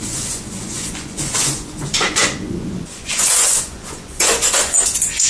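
Household handling noises: soft rustles and swishes, then a quick run of small clicks and knocks near the end.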